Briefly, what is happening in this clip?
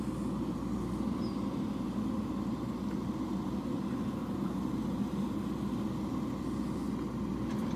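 JCB 3DX backhoe loader's diesel engine running steadily under load while the backhoe digs.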